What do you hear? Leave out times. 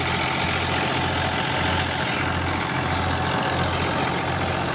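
Al-Ghazi tractor's diesel engine running steadily under load, driving a wheat thresher through its PTO.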